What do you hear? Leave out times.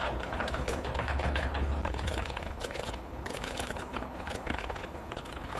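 Typing on a Mofii wireless mechanical keyboard with round typewriter-style keycaps.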